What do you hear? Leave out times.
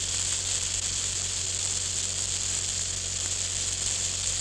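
Steady hiss with a low hum beneath: the wind and road noise of a vehicle driving along at a constant speed, picked up by a small onboard camera.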